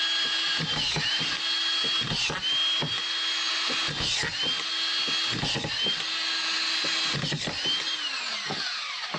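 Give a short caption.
Makita autofeed drywall screwdriver running and driving strip-fed screws into a block of timber one after another.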